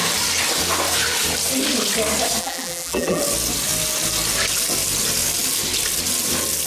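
Steady rushing, water-like noise, with one sharp click about two and a half seconds in.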